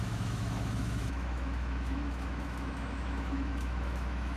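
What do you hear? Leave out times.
Engines and machinery running steadily with a low hum, the sound changing abruptly several times.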